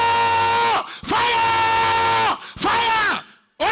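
A person's voice yelling three long, loud held cries, each about a second long and dropping in pitch as it ends.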